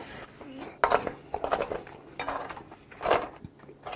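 Wooden spoon scraping and scooping fried rice in a metal frying pan: several short, irregular scrapes and knocks.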